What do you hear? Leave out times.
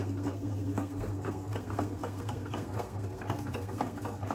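Electric meat grinder running steadily, a motor hum over a rattling grind as coated ice cream bars are forced through the auger.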